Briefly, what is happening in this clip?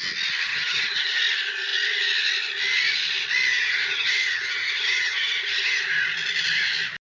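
A black-headed gull colony calling without pause, many birds' cries overlapping into a dense chatter.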